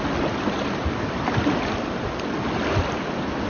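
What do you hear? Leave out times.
Fast river current rushing over riffles.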